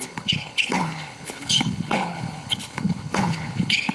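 Tennis rally on a hard court: sharp pocks of the ball off racket strings and off the court surface, roughly one a second.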